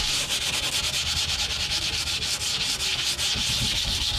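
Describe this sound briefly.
Rapid back-and-forth hand sanding of a steel knife blade clamped in a vise: a flat abrasive bar rubbed fast along the blade in a dense, hissy scraping rhythm.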